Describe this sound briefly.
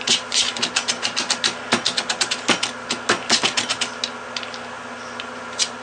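Santoku-style chef's knife chopping garlic cloves on a plastic cutting board.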